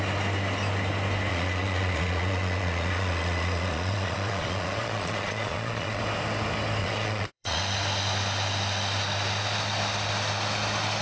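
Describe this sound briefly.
John Deere 7800 tractor's six-cylinder diesel engine running steadily under load as it pulls a tined cultivator through heavy soil.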